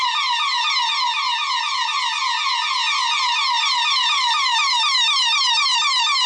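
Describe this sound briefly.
RegalSafe FS50 intruder alarm siren sounding in full alarm, set off by a PIR detector while the system was fully set.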